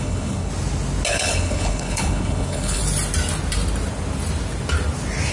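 Stainless steel plates and utensils clinking: a handful of sharp metal clinks, the loudest two close together a little under one and a half seconds in, over a low steady hum.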